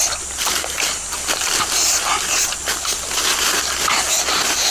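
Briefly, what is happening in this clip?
People eating with their mouths: chewing and crunching with irregular wet clicks.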